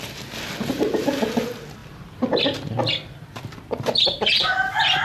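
Chickens clucking in a series of short calls, growing louder about halfway through, with a longer drawn-out call starting near the end.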